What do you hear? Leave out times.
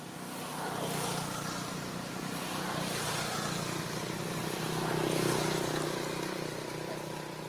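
A motor vehicle engine passing by.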